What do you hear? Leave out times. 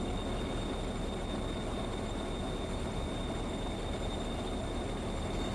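Stationary Metra F40PH diesel-electric locomotive running at a standstill: a steady engine rumble with a constant high whine.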